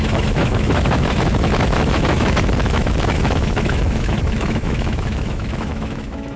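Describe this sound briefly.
De Havilland DH.82A Tiger Moth's four-cylinder Gipsy Major engine catching after a hand-prop start: a few sputters.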